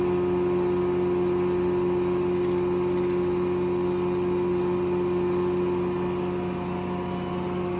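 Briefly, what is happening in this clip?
Corley circle sawmill running steadily, its power unit and spinning circular blade making a constant drone at an unchanging pitch.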